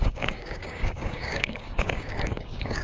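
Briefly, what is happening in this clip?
Fingers rubbing and cupping the soft ears of a binaural microphone: close, scratchy rustling strokes in an uneven rhythm.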